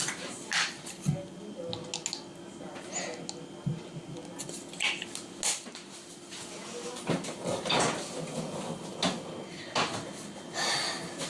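Scattered sharp clicks and light knocks from a bottle and items in an open fridge being handled, a handful of separate hits, the loudest a little under a second in and about five seconds in.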